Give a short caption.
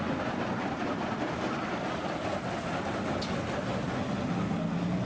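A vehicle engine running under a steady, noisy rumble.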